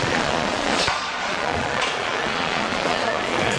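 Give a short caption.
Indistinct voices of several people talking and calling out, echoing in the large hall of an indoor ice rink.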